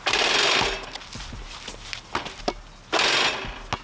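A basketball dunk on a portable hoop: two loud rattling crashes of the backboard and rim, one just after the start and one about three seconds in, with several sharp knocks of the ball bouncing on asphalt between and after them.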